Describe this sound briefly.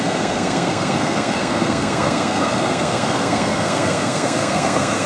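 Surf washing over black boulders on a rocky shore: a steady, even rush of water, with a faint steady hum and a few short high chirps.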